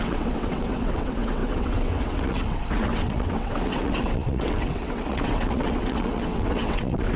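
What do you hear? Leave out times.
Mountain bike running down a dirt trail: wind buffeting the microphone and tyre rumble, with frequent rattles and knocks from the bike over bumps.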